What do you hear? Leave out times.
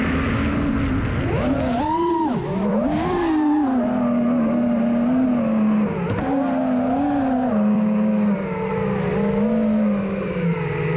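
Armattan Rooster racing quadcopter in flight, its Brotherhobby Returner R6 brushless motors spinning HQ 5.1x4.6x3 tri-blade props in a loud, steady whine. The pitch swoops up and down as the throttle is punched and eased.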